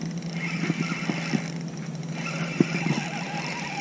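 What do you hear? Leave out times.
Spinning reel being cranked while reeling in a hooked fish.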